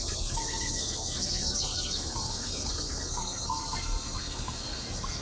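Creek water running over rocks, a steady high hiss, with a few short, high, falling chirps about a second in.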